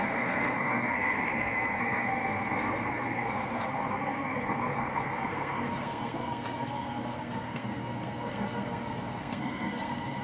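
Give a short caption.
Electric drum-type poultry plucker running steadily with quail tumbling in it and water from a hose running into the drum.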